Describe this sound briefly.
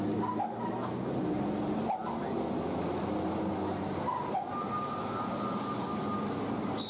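Diesel engines of heavy trucks, fuel tankers among them, pulling up a steep hairpin climb, one tanker passing close by. A steady engine drone.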